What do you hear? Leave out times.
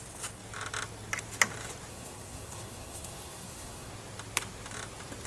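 Handling noise as hands work at a mini-split line set.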